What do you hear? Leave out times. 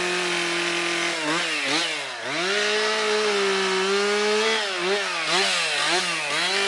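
Stihl two-stroke chainsaw running at high revs while carving into a wooden log. Its pitch drops and climbs back repeatedly, over a dozen times, as the throttle is worked and the chain bites into the wood.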